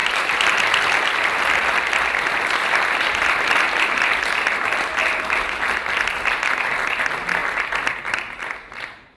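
Audience applauding, a dense steady clapping that thins into scattered single claps near the end and then cuts off.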